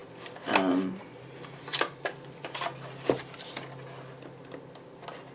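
Stiff paper journaling cards being flipped through and slid against a plastic storage tray, giving a series of sharp clicks and taps.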